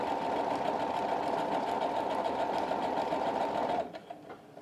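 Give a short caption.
Brother HC1850 computerized sewing machine stitching steadily at an even speed through a programmed stitch sequence.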